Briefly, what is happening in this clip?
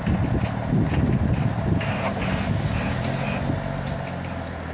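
Semi truck's diesel engine pulling a heavy houseboat on a trailer at walking pace.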